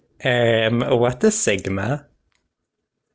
Speech > Solo speech
I go "Errm... What the Sigma" (or whatever you may hear it as), referencing a typical brainrot meme expression.